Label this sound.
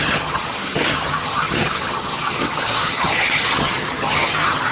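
plastering float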